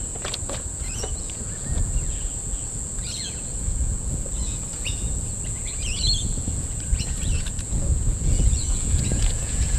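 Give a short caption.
Outdoor bush ambience: a steady high-pitched insect drone, with birds chirping on and off and a low rumble underneath.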